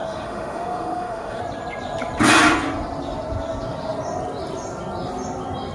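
Outdoor background with faint bird chirps, broken about two and a half seconds in by a short, loud rush of noise that fades within half a second.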